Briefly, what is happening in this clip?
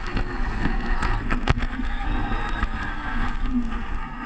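Radio-controlled car driving with its motor whine rising and falling with the throttle, over the rattle and rumble of the chassis bouncing across gravel and grass.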